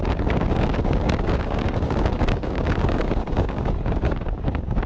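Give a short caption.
Wind buffeting the microphone in an open-top 2016 Mazda MX-5 Miata at track speed, with its 2.0-litre four-cylinder engine running hard in third gear underneath.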